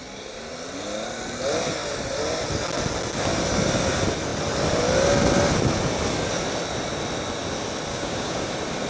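Triumph Tiger 800 XCx's three-cylinder engine accelerating, its revs climbing twice, with the loudest point about five and a half seconds in, then settling into steady running under a rush of wind.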